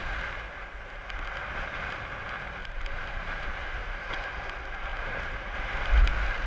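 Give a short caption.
Snowboard sliding and scraping steadily over groomed snow, with wind buffeting the camera microphone.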